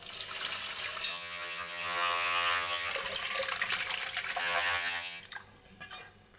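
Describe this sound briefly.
Water pouring in a stream into a metal pot over a ball of kneaded maida dough, to submerge it for soaking.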